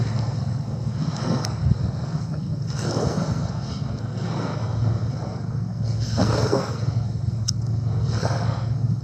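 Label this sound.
waves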